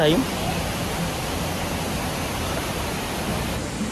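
Steady rushing of a mountain stream flowing over boulders, even and unbroken, after a last word of speech at the very start.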